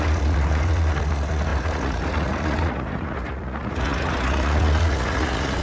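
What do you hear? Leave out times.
Strong wind buffeting the microphone over the steady running of a small fishing trawler's engine.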